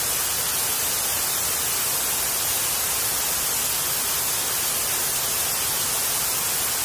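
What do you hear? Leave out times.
Loud, steady static hiss like white noise.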